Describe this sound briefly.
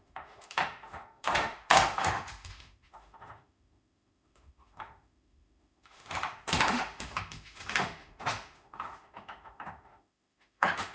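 Hard plastic dog treat puzzle toy clattering and knocking on a hardwood floor as a husky puppy paws and noses at it, in bursts of rattling clicks with short pauses between.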